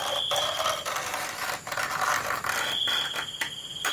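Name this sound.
insect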